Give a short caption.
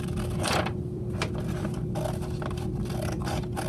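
Scissors snipping through a sheet of paper in short, irregular cuts, with paper rustling.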